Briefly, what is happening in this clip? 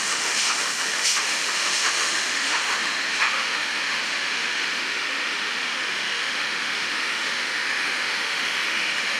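Steam locomotive passing with its train.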